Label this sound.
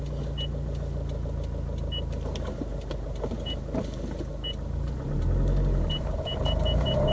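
car exhaust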